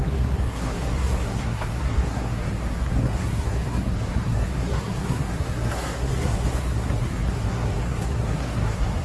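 Wind buffeting the phone's microphone as a steady low rumble, over the wash of choppy sea water.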